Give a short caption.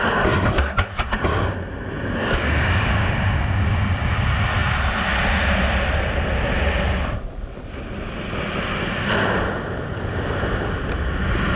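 Churning surf heard through a submerged action camera tumbling in the waves: a loud, muffled rushing of water that surges and dips.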